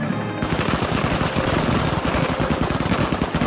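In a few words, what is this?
gunfire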